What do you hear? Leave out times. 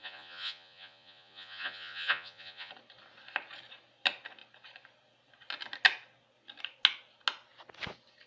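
A plastic DVD case, its paper insert and the disc being handled: a string of irregular clicks, taps and rustles.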